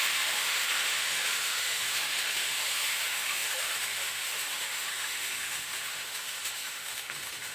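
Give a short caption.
Dosa batter sizzling on a hot ghee-greased tawa as it is poured and spread in circles with a metal cup.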